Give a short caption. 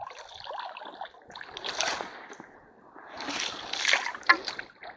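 Shallow stream water splashing and sloshing as a hand net is worked on the rocky bed by a wading person, in several separate bouts.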